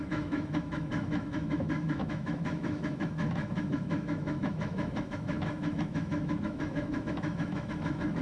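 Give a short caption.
Small 0-4-2T steam tank locomotive under way, heard close up from on board: a fast, even beat with steam hissing over it.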